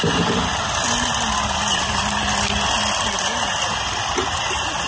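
Small twig fire crackling under a steel pot, with a few sharp snaps over a steady hiss and faint voices in the background.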